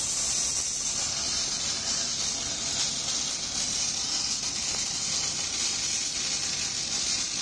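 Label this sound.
welder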